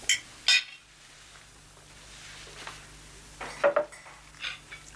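Crockery and cutlery clinking at a dining table: two sharp clinks about half a second and half a second in, a small cluster of clinks near four seconds and one more near the end, over a low steady hum.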